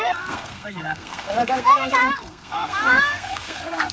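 Several voices talking and calling out over the steady splash and slosh of water.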